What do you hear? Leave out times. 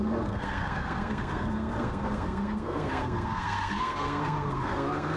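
BMW E36 drift car heard from inside the cabin while drifting: the engine's pitch rises and falls again and again as the throttle is worked, with tyres squealing through the slide.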